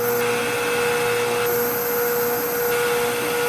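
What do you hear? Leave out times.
Bandsaw running with a steady motor hum as its blade cuts a curve through a block of wood.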